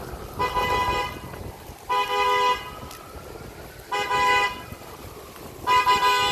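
A vehicle horn honking again and again: one blast ending right at the start, then four more, each just under a second long and about one and a half to two seconds apart, over a low traffic rumble.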